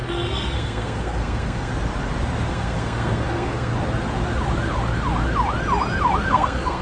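Emergency-vehicle siren in fast yelp mode, its pitch sweeping up and down about three times a second, coming in about halfway through over steady background noise.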